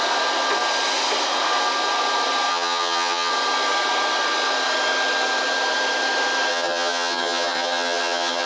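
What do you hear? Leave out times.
Electric blow dryer running steadily: a loud rush of air with a constant high motor whine.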